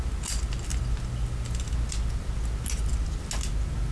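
A handful of faint, sharp clicks from a die-cast toy car's metal bottom plate and wire suspension spring being worked by hand as the spring is unclipped to free the wheel axles, the sharpest about half a second in.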